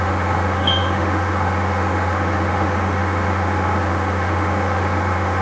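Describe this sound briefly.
Steady electrical mains hum with a stack of overtones.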